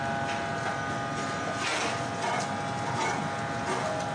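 Steady hum of takeaway kitchen machinery with a high, even whine. A short rustle about one and a half seconds in, and two fainter ones soon after.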